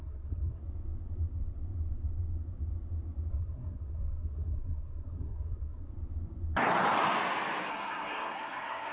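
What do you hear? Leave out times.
Opel Insignia GSi Sports Tourer driving.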